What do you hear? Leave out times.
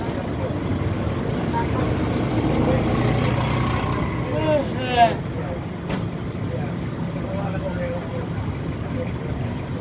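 Street traffic with motorcycles passing and voices in the background.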